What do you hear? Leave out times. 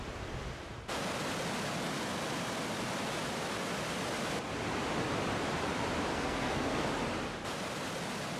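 Steady rushing of river water, in several takes cut together.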